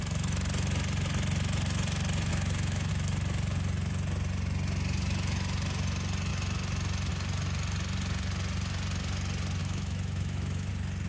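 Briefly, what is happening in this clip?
Small wooden passenger boat's motor running steadily while underway, a low, even engine drone with a steady hiss over it.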